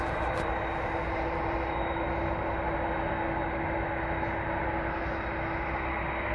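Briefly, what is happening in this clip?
Jet airliner engines running steadily a long way off: a constant hum with a steady high whine over it.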